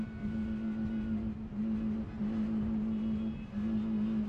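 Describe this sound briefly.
Street traffic with car horns honking in short repeated toots.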